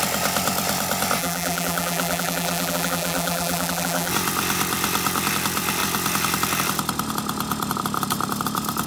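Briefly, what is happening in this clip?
A 1978 Sears Free Spirit moped's small two-stroke single-cylinder engine idling steadily on its stand, with a rapid, even firing beat.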